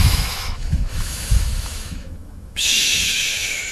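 A man breathing audibly close to a microphone during a pause in speech: a breath of about two seconds, a brief gap, then a second, softer breath.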